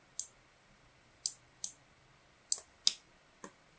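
Computer mouse button clicking: about eight short, sharp clicks in four pairs, each pair a button press and release around a sculpt brush stroke.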